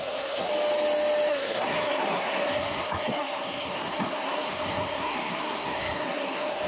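An electric appliance motor running steadily: a rushing noise with a single steady whine, a little louder near the end.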